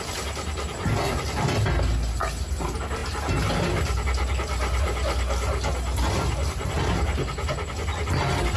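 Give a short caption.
Rottweiler panting with its tongue out, a rhythmic run of quick breaths.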